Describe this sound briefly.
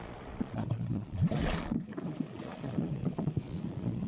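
Wind buffeting the microphone over open lake water, with water splashing and lapping around the surfaced sediment corer; a couple of brief louder gusts or splashes along the way.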